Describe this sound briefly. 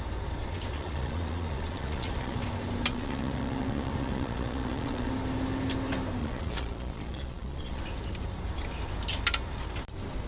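Truck engine running, heard from inside the cab as a steady low drone, with frequent clicks and rattles.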